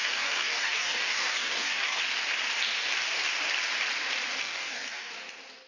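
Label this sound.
applause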